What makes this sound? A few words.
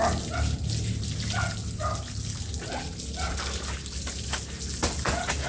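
water tap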